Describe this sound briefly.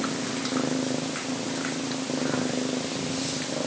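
Kitten purring steadily and quietly, set off by being stroked.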